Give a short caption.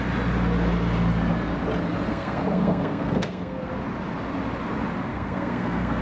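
Cat 323D tracked excavator's six-cylinder diesel engine working under load, swelling and easing as the boom and loaded bucket swing, with a few sharp knocks from soil and stones dropping into a dump truck's bed.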